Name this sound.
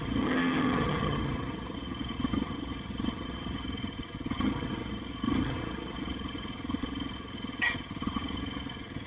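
motorcycle engine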